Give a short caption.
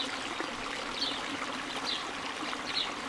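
Steady trickling and splashing of water.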